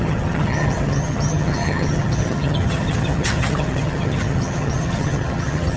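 A small bird chirping in two quick series of short high notes, about four a second, over a steady low rumble, with a single sharp click near the middle.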